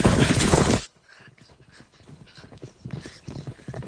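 A horse galloping, its hoofbeats a quick run of thuds on the ground that grows steadily louder. A loud wash of sound before them cuts off suddenly about a second in.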